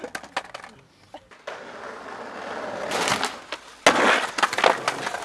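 Skateboard wheels rolling on asphalt, growing louder, then a sharp clack as the board lands on a metal handrail just after three and a half seconds in, a grind along the rail, and a second hard smack as the board lands back down about a second later.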